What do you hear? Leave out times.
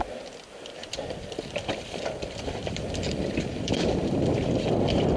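Mountain bike heard from a helmet-cam as it sets off down a dirt singletrack. A few sharp clicks come first.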